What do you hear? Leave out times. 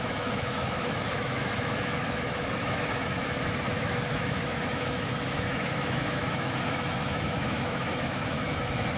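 New Holland combine harvester travelling on the road, its diesel engine running steadily with a constant whine above the engine noise.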